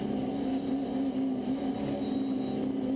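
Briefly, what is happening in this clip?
Limited Late Model race car's V8 engine heard from inside the cockpit, running loud and hard, its pitch dropping and climbing back a couple of times as the throttle is lifted and reapplied.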